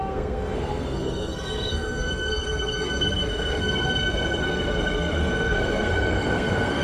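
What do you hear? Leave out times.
Siemens Nexas electric multiple unit running past along the platform.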